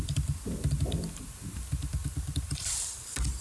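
Computer keyboard typing, a run of short key clicks, with two louder clicks close together near the end.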